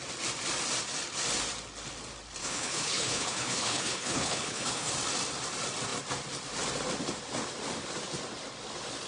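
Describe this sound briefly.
A shopping bag rustling and crinkling as a pillow is pushed back into it and the bag is handled, in uneven bursts.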